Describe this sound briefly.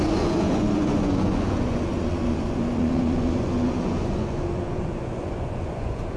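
Steady traffic rumble, with one vehicle passing by.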